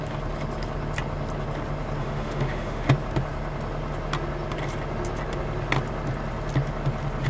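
Scattered light clicks and taps as a hand screwdriver turns screws out of a small plastic toy battery box and the box is handled, over a steady low hum.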